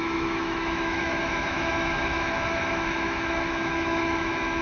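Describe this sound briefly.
A noisy cooling fan running steadily with a hum and whine, blowing air over a ZVS induction heater board to keep it from overheating.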